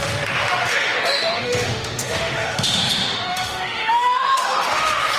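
Basketball game sounds on a hardwood court in a large hall: a ball bouncing as it is dribbled, sneakers squeaking on the floor a little past the middle, and players calling out.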